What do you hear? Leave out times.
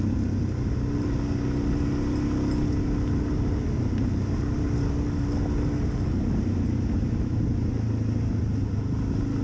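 Single-cylinder dual-sport motorcycle engine running steadily under way, heard from on the bike.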